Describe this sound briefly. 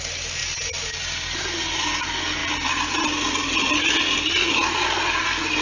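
Motorized equine dental float rasping a horse's teeth.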